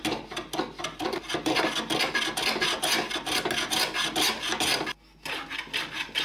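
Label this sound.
handsaw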